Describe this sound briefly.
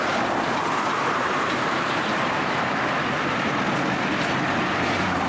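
Steady road traffic noise, an even rushing sound with no distinct events.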